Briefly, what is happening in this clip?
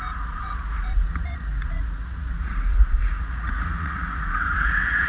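Airflow of paraglider flight buffeting a GoPro's microphone.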